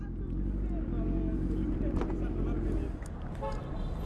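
Kawasaki Z900 inline-four engine idling steadily, with a short vehicle horn toot near the end.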